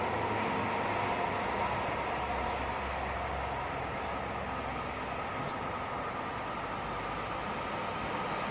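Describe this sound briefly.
An EN57-type electric multiple unit running in along the platform, its rising whine and wheel-on-rail noise growing louder.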